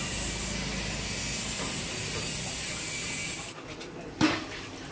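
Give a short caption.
Hot oil sizzling steadily in a kadai during deep-frying, with a low rumble underneath.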